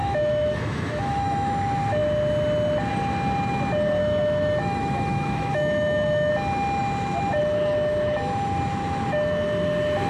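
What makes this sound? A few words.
crossing alarm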